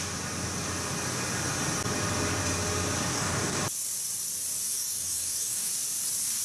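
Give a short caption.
High-speed CNC milling machine running over an aluminium sheet.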